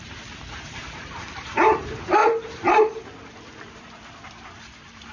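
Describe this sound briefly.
A dog barking in short bursts.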